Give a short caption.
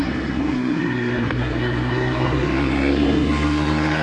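2019 Honda CRF450L's single-cylinder four-stroke engine through a Yoshimura RS4 full exhaust, under way on the road.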